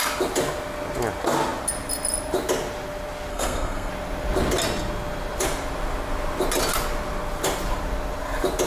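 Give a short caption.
AMADA CSW-220 hydraulic corner notcher's electric hydraulic pump humming steadily, with irregular sharp metallic clacks of the shear blades and steel sheet pieces knocking on the steel table.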